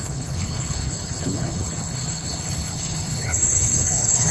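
Steady high-pitched insect chorus that grows louder about three and a half seconds in, over a low rumble.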